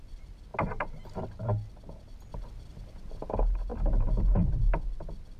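A hooked bass splashing at the surface and being lifted out of the water, then knocks and rustling as it is swung to the kayak and handled. There are two bursts of sound: a short one about half a second in, and a longer, louder one in the second half.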